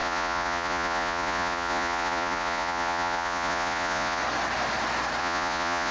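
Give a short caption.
Marx tinplate toy trains running at a slow constant speed on tinplate track, a steady, unbroken running noise from their motors and wheels.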